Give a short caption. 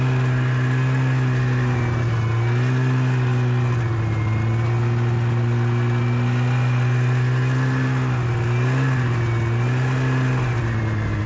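Yamaha Venture snowmobile engine running at a steady speed during a ride. Its pitch dips briefly and rises again several times.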